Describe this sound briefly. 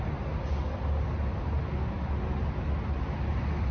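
Steady low rumble of interstate highway traffic, even in level throughout.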